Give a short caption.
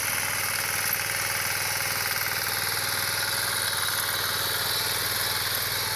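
Small engine of a BCS reaper binder running steadily while the machine cuts wheat.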